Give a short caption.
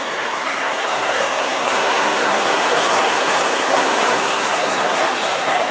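Freight train autorack cars rolling past close by.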